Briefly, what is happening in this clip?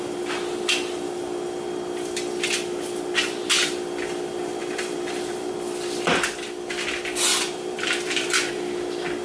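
Steady hum of a kitchen appliance, with scattered light clicks and knocks of off-camera kitchen work: utensils, bowls and cupboards being handled.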